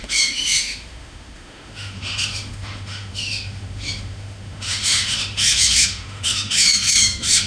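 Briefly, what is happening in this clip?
Lovebirds squawking in clusters of short, harsh, rapid calls.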